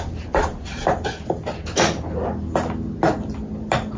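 A spoon stirring dry cornmeal and flour in a stainless steel mixing bowl, knocking against the bowl in about seven irregular clinks.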